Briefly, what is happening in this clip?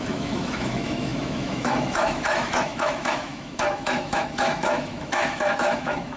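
Hammer striking a roll-formed steel door frame: a few single blows.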